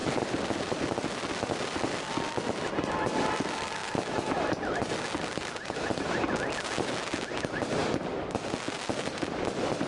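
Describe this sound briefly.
Aerial fireworks firing and bursting in rapid succession, a dense crackle of many small pops and reports.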